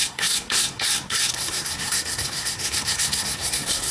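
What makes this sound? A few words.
filing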